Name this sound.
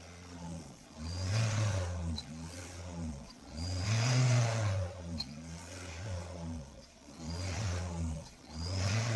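car engine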